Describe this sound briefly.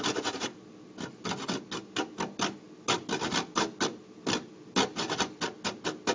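Buddha's hand citron being zested on a metal box grater.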